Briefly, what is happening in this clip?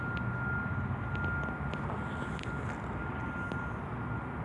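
Outdoor street ambience.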